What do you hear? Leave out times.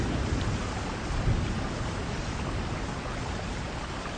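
Steady rain hissing, with thunder rumbling.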